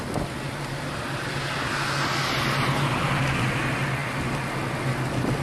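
A car passing close by on the road, its tyre and engine noise swelling about one and a half seconds in and then fading. Under it is a steady rumble of wind and road noise on a bicycle-mounted camera's microphone.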